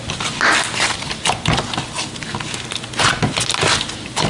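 Thick creamy butter slime being squished, folded and stretched by hand, giving an irregular string of sticky clicks and crackles, the sharpest about half a second in.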